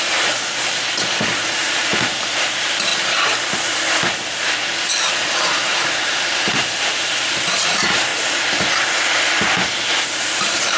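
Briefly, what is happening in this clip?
Sliced breadnut (catahar) sizzling as it fries in curry paste in a heavy metal pot, with a few sharp spoon clicks.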